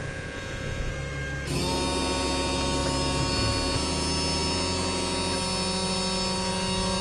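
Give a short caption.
Rotary tool used as the spindle of a Creality CR-10 CNC conversion, running steadily with a hum and a whine of several constant tones as a PCB milling job begins.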